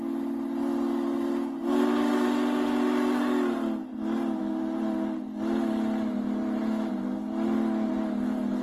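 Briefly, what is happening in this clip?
Union Pacific 4014 Big Boy steam locomotive's chime whistle blowing a chord of several notes.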